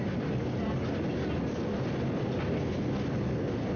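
Hakodate City Tram Type 30 car No. 39, the Haikara-go, running along street track, heard from its driver's cab: a steady rolling rumble with a few faint clicks.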